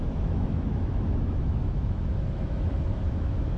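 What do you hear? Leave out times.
Car driving along a road: steady rushing wind and road noise, with low wind rumble on the microphone.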